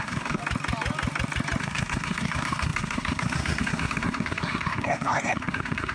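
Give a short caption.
Kubota two-wheel walking tractor's single-cylinder diesel engine running with a steady, rapid putter as it drives its steel cage wheels through deep paddy mud.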